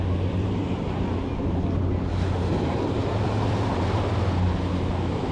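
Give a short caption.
Small waves washing up onto a sandy beach.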